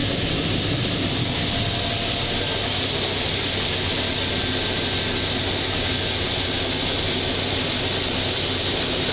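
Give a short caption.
International Harvester 1460 Axial-Flow combine running steadily while harvesting corn: engine, threshing rotor and corn head making a constant mechanical din with a low hum.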